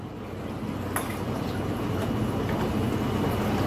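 Water sloshing and bubbling as a plastic egg crate frag rack is pushed under the surface of an aquarium, air escaping from its grid so it sinks. One small click about a second in.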